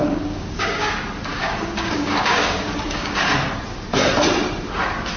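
Saxophone quartet playing breathy, unpitched air sounds through their instruments in repeated surges, with a few faint low held notes underneath: contemporary extended technique.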